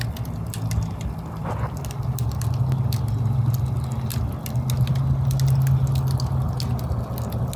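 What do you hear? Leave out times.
Wood fire of logs on a grate in a fireplace, crackling with many sharp, irregular pops and snaps over a steady low rumble.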